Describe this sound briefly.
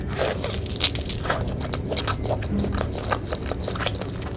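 Close-miked eating: biting and chewing pieces of chicken curry on the bone, eaten by hand, with many sharp wet mouth clicks and a few louder bites.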